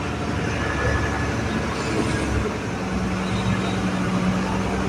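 Diesel engine of a tractor-trailer truck running at low speed, heard from inside the cab as a steady low hum. A steady higher tone joins it about three seconds in.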